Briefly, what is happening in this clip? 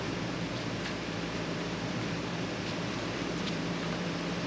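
Steady hum of a ventilation fan.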